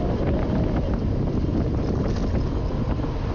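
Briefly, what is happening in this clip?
Heavy wind rumble on the microphone, as when riding a bicycle.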